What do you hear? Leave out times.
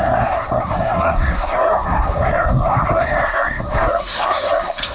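A pack of rabbit dogs baying continuously, several voices overlapping, as they run a rabbit on its track. Wind rumbles on the microphone underneath.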